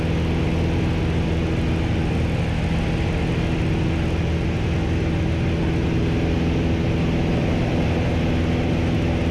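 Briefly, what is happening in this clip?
Piper PA-28's piston engine and propeller droning steadily, heard inside the cockpit.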